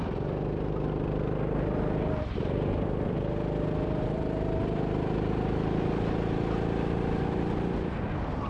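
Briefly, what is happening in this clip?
Rental go-kart engine from the driver's seat.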